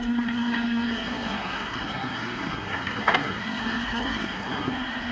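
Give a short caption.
A JCB tracked excavator's diesel engine running steadily while the machine works its boom and bucket, its track chain thrown off. Irregular metallic clanks and knocks come through over the engine, several in quick clusters.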